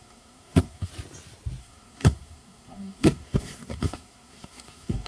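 Clicky slime being pressed and kneaded by hand, giving about eight sharp clicks and pops at irregular intervals, some in quick pairs.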